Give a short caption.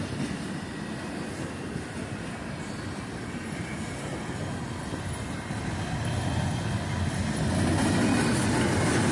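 Cars of a long CSX mixed autorack and intermodal freight train rolling past: a steady rumble of steel wheels on rail with many light clicks, swelling and easing slightly as the cars go by.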